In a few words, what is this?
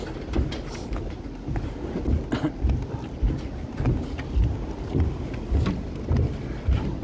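footsteps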